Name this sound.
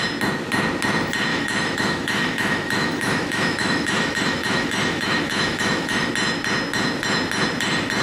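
hammer and anvil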